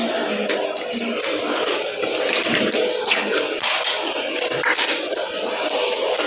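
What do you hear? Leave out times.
Clear cello tape being pulled off its roll and pressed onto a plastic jar and cardboard: faint crackling and clicking.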